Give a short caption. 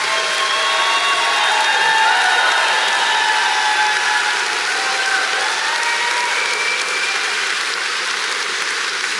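Audience applauding.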